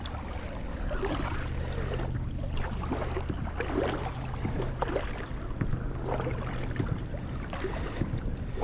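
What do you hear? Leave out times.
Small irregular splashes and sloshing of river water as a large blue catfish is held and handled in the shallows at the water's edge, over a low steady hum.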